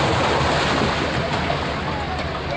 sainte croix, cavern, sea waves, beach
Close to the sea at a small avern on a hot and mellow windy summer day. The sounds of the waves and the visitors of the nearby beach.
international sound ambiences and topographic field recordings